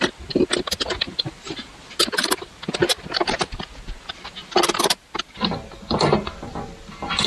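A small screwdriver working the terminal screws and metal mounting frames of flush wall sockets as the wire clamps are retightened: faint, irregular small clicks and taps.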